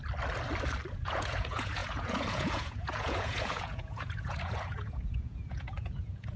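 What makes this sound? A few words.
water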